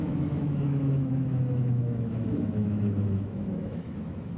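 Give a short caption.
Electric traction drive of a ZiU-682KR trolleybus whining over steady road rumble, heard from inside the cabin.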